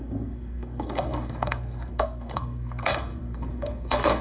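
Scissors snipping and clicking as a small plastic toy trash can is cut free from its packaging. The clicks are irregular, with a sharp one about three seconds in and the loudest cluster just after four seconds.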